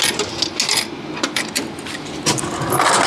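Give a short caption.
Coins clinking in a vending machine's change return as change drops and is scooped out.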